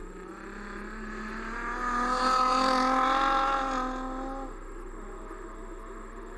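Drift car's engine held at high revs as it slides past, swelling to its loudest about three seconds in and then fading away.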